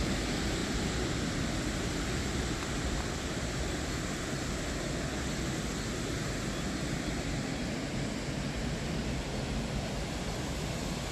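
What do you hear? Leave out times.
Water rushing over a low river weir.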